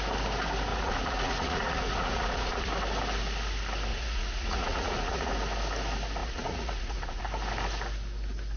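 Leafy branches of a fallen tree being dragged across a bitumen road, a dense rustling and crackling of leaves and twigs that dies away near the end, over a steady low hum.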